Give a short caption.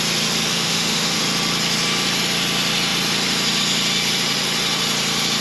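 Wood-Mizer LT15 Wide band sawmill running, its engine driving the band blade through a small log.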